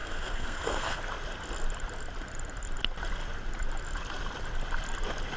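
Sea water washing and splashing against the rocks, a churning noise that swells and falls with a steady low rumble under it. A single sharp click about two and a half seconds in.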